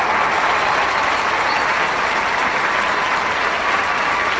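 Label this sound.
crowd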